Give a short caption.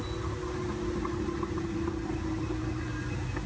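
Lamborghini Countach V12 engine accelerating.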